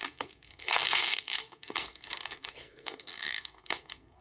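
Foil Yu-Gi-Oh! booster pack wrapper crinkling as it is handled and pulled at to tear it open, with a louder ripping burst about a second in and another about three and a half seconds in; the foil is resisting being torn open.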